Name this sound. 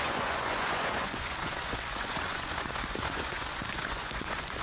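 rain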